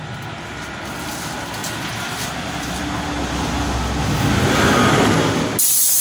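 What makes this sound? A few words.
paint sprayer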